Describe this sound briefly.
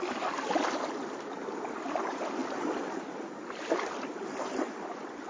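Swimming-pool water splashing and sloshing close to an action camera, rising and falling unevenly, with a few sharper splashes.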